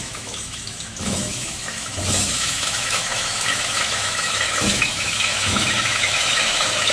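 Raw potato chunks sizzling as they are dropped into hot oil in an aluminium pot. The frying hiss grows louder about two seconds in as more pieces go in, with a few soft knocks as they land.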